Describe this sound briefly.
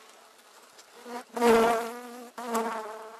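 Honeybees buzzing as they fly close past the microphone over an opened hive.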